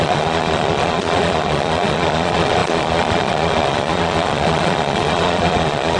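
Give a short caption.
Steady background hiss with a few faint light taps and clicks, five or so scattered through it, from small objects being handled on a tabletop.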